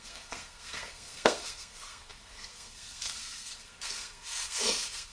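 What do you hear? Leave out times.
Handling noise: cloth rustling as a visor cap is pulled on and adjusted.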